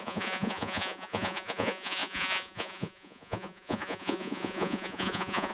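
Cardboard shoebox being handled and opened: irregular taps, scrapes and rustles as the band is slipped off and the lid lifted, with a longer scraping rustle about two and a half seconds in.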